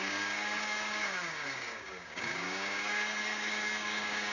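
Electric kitchen mixer grinder's motor whirring as it grinds dry coloured corn-flour powder in a small steel jar. It spins down with a falling pitch about one and a half seconds in, then starts up again and runs steadily in a second pulse.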